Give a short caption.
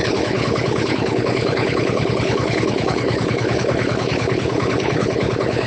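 Engine of a power sprayer's pressure pump running steadily with a fast, even throb, driving pesticide spray up through a hose and lance into mango trees.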